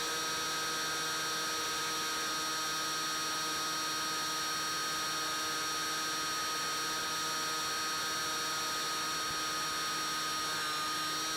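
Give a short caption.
Bixler 3 model plane's brushless electric motor and pusher propeller running at a steady high-pitched whine, with steady wind hiss.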